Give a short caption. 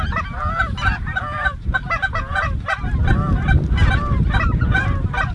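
Flocks of geese calling in flight.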